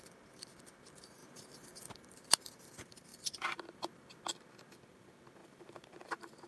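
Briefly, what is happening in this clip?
Small plastic toy parts and a plastic capsule being handled, giving scattered sharp clicks and taps, with two longer spells of crinkling plastic wrapper.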